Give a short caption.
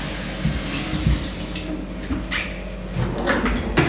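Pots, pans and utensils clattering as they are handled at a kitchen counter, about half a dozen sharp knocks over a steady hiss.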